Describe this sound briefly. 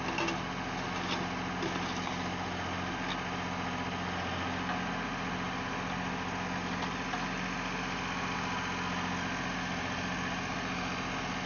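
Tractor diesel engine running steadily while it powers a Bull backhoe attachment digging soil.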